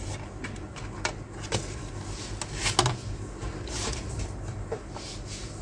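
Hands lifting the pried-loose plastic back cover off a Samsung Galaxy Tab S2 tablet and laying it down: a scatter of light clicks and rubbing, the loudest about halfway through, over a steady low hum.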